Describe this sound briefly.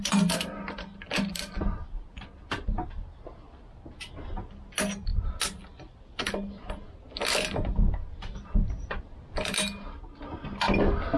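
Ratchet spanner and socket clicking and knocking irregularly as the cylinder head nuts are given half turns.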